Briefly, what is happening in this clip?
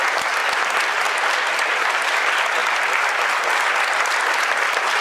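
Audience applauding: one long, steady round of dense clapping from many hands that holds at an even level throughout.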